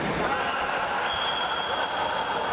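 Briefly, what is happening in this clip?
Futsal being played in an echoing gym hall: the ball thudding off feet and the wooden floor, players shouting to each other, and short high shoe squeaks on the floor.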